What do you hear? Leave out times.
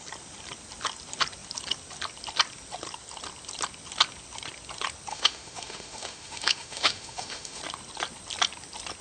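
A dog eating wet seaweed and beef soup from a bowl.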